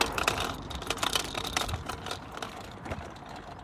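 Kick scooter's small wheels rattling over block paving: a dense clatter of clicks, loudest in the first two seconds, then lighter.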